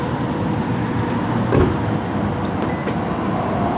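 Steady low background rumble with a faint hum, broken once, a little under two seconds in, by a single short thump.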